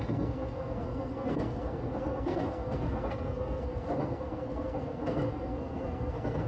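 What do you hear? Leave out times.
JR West 227 series 1000 electric train running on jointed track.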